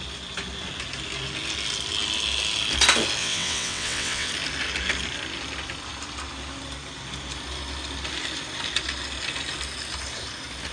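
Vintage Lego model trains running on the layout: a steady mechanical whir and rattle of small train motors and wheels on the track. There is a sharp click about three seconds in.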